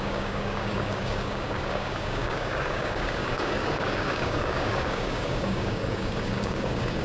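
Nissan Frontier Pro-4X's V6 engine running low as the pickup rolls slowly along a gravel road, with a steady crackle of tyres on gravel. The engine hum fades in the middle and grows stronger again near the end as the truck draws closer.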